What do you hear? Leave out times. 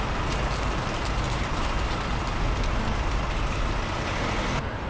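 Street traffic.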